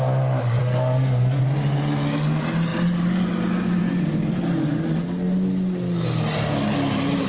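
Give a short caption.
Lamborghini Aventador SVJ's V12 with a Gintani exhaust, running loud and steady at low revs.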